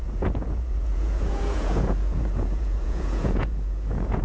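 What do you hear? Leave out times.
Wind buffeting the microphone on the deck of the ferry Blue Star Ithaki, over a steady low rumble from the ship.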